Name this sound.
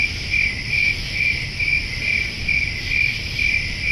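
cricket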